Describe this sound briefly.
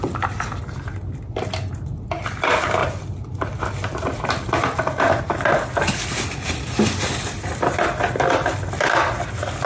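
Crinkling of thin disposable plastic gloves with irregular clicks and knocks as a plastic hydrogen peroxide bottle and a plastic mixing bowl are handled.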